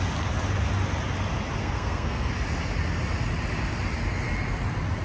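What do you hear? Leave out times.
City street traffic: a nearby motor vehicle's low engine rumble, easing off slightly, over a steady wash of road noise.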